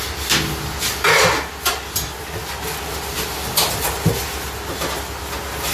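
Wooden rolling pin and hands working kubz flatbread dough on a marble slab: scattered knocks and scrapes, the loudest a sharp knock with a brief scrape about a second in, over a steady low hum.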